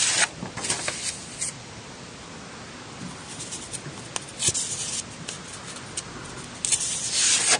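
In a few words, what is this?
paper pages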